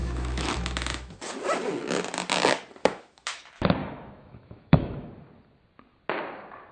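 Zipper on a nylon carry bag being drawn along, then a few sharp clicks of the metal zipper pulls, each fading quickly.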